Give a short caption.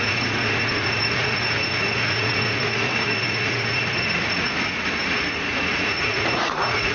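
Shop dust collector running steadily, a constant rushing hum through its ducting.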